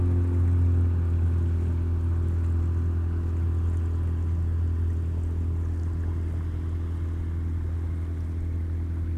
Sollefteå, Sverige - Boats in the river
On the World Listening Day of 2012 - 18th july 2012. From a soundwalk in Sollefteå, Sweden. Boats in the river Ångermanälven in Sollefteå. WLD
Sollefteå, Sweden, 18 July 2012